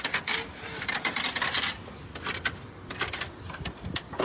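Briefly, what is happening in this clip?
Japanese DyDo vending machine selling a canned coffee.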